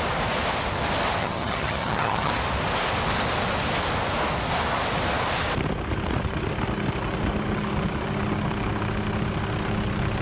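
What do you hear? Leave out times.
A Kilauea fissure eruption: a lava fountain giving a steady, loud rushing noise.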